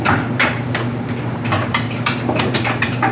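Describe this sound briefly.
LG Mega Capacity clothes dryer tumbling a load of stuffed animals: a steady low hum from the running dryer, with frequent, irregular knocks and clatters as the toys drop against the drum and door.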